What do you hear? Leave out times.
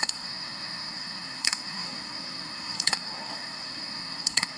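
Computer mouse clicking.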